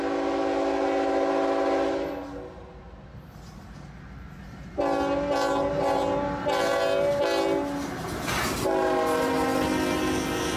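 A CSX freight locomotive's air horn, several notes sounding together: one long blast, a pause, a string of short broken blasts, then another long blast from about nine seconds in. As the locomotive passes, the freight cars start to rumble and clatter along the rails behind the horn.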